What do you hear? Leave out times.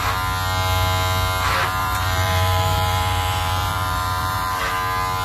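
Electric hair clipper running with a steady buzzing hum as it tapers short hair.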